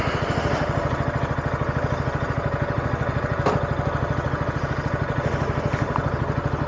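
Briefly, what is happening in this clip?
KTM RC motorcycle's single-cylinder engine running at low speed, heard through a helmet-mounted action camera's external lavalier mic.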